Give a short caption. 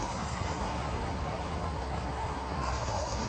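Outdoor park ambience: a steady low rumble, with a few faint high bird chirps now and then.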